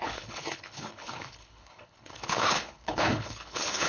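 Plastic mailer bag being torn open by hand and crinkled. There are soft rustles first, then a loud rip about two and a half seconds in, a sharp snap just after, and more crinkling of the plastic near the end.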